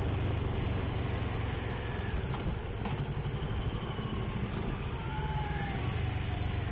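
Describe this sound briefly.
Motorcycle engine running at speed through corners, heard onboard under heavy wind rush over the microphone; its pitch shifts up and down with the throttle.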